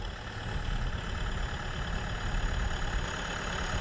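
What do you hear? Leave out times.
Kubota M6040SU tractor's four-cylinder diesel engine idling steadily.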